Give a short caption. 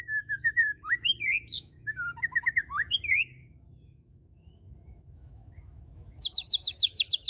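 White-rumped shama (murai batu) singing.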